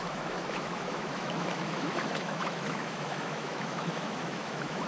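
Shallow Chattahoochee River water rushing over rocks in a riffle, a steady babble close to the surface with a few small splashes.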